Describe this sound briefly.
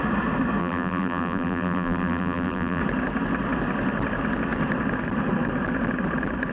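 Steady wind and road-vibration noise on a bicycle handlebar-mounted dashcam's microphone while riding along a paved road.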